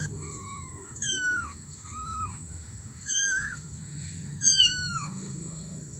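Young kittens mewing: a string of about five high, thin meows, each falling in pitch, the loudest about four and a half seconds in.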